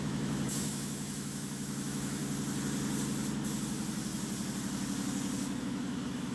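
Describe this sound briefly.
A compressed-air paint spray gun hissing over a steady low machine hum. The hiss surges briefly a few times.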